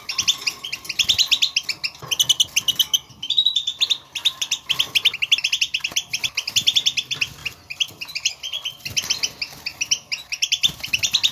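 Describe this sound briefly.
European goldfinches calling and twittering: continuous rapid runs of short, high chirps. These are the wild goldfinch's field calls, which the birds use to call to one another and which set a caged goldfinch singing.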